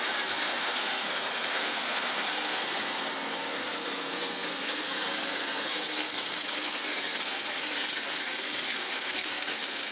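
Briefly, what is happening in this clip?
Milling machine cutting a helical groove in a metal workpiece turned by a dividing head, the table fed by hand: steady machining noise from the motor and the cutter in the metal.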